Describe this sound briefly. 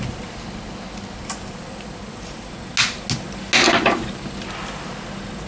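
Scattered sharp clicks and small knocks from a Samsung Galaxy A10 smartphone being handled: a SIM ejector pin pressed into the SIM tray and the tray pulled out, with the phone's body knocking on the work mat.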